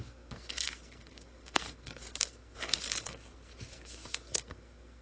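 Football trading cards being handled and flipped through by hand: short rustles and light clicks of cardstock sliding over cardstock, coming in a scattered series of small bursts.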